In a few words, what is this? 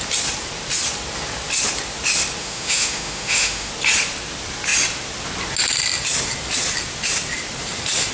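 spray can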